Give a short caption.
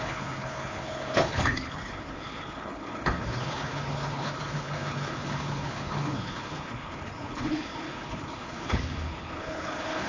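A 63-ton CNC hydraulic press brake running: a steady machine hum, with held whining tones and sharp clunks that recur in a repeating cycle.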